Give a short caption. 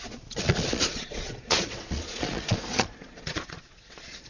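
Cardboard and packaging being handled inside a shipping box: rustling and scraping with several sharp knocks and taps.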